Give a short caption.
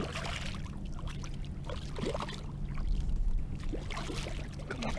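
Water lapping and splashing around a kayak while a hooked sheepshead is fought at the surface.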